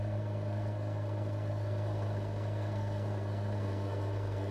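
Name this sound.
car engine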